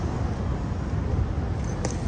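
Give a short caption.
Honor guards' boot heels striking a stone floor in a slow march.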